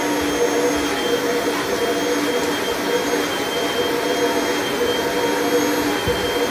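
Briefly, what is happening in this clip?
Canister vacuum cleaner running steadily as its handheld upholstery nozzle is drawn over a fabric sofa, a loud, even whine.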